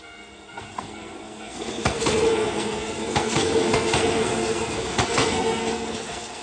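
A Kintetsu 22000 series limited express electric train passing close by at speed. Its wheels clack over the rail joints in quick pairs under a steady running hum. The sound swells about one and a half seconds in and fades toward the end.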